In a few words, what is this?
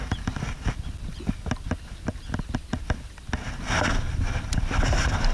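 kayak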